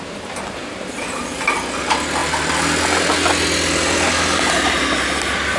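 A sugar glider chewing nuts: small, sharp crunching clicks scattered irregularly. A low rumble with a steady hum swells about a second in and fades near the end.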